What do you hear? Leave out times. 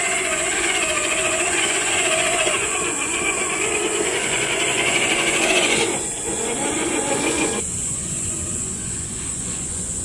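Traxxas TRX-4 RC crawler's electric motor and geared drivetrain whining as it crawls over rock.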